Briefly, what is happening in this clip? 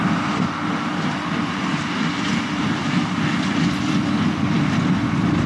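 New Holland tractor running steadily under load as it pulls a New Holland small square baler picking up hay, with the baler's mechanical clatter and a few sharp knocks.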